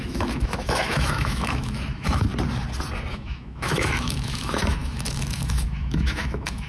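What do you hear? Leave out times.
Paper packaging of a UV gel nail lamp being opened and unwrapped: a paperboard box and its tissue-paper wrapping crinkling and rustling, with sharp snaps.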